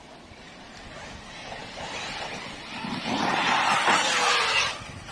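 Large electric RC car driving over rough ground, its tyre and drivetrain noise building over a few seconds, then dropping off sharply about five seconds in. A short knock follows near the end.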